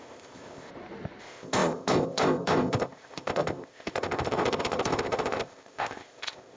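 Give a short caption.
Pointed metal tool scraping and picking grime off the steel body of an old TRIX can opener clamped in a vise.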